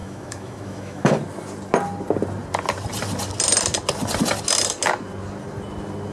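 Hands and a small metal tool working at a chainsaw's cylinder head on a tabletop: two sharp knocks, then two short bouts of metallic rattling and clinking about three and a half and four and a half seconds in.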